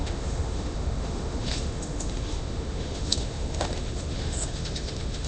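Small songbirds at a seed feeder: a few faint, short, high chirps about halfway through and scattered soft clicks, over a low steady background rumble.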